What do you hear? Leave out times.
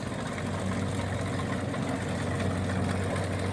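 Kubota crawler combine harvester running steadily under load while cutting ripe rice: a constant engine hum with the noise of the cutting header and threshing machinery over it.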